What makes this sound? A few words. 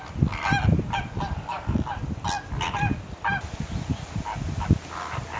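flamingo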